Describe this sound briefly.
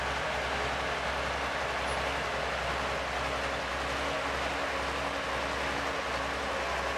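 TT-4 tracked logging tractor's six-cylinder diesel running as the tractor drives, with the clatter of its steel tracks.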